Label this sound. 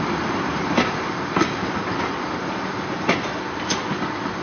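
diesel locomotive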